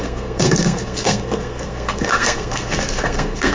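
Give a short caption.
A cardboard trading-card box being handled and opened by hand: scattered short clicks and rustles as the flap is pulled open and the plastic-wrapped packs inside are touched.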